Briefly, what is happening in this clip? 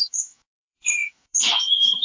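Birds chirping and whistling.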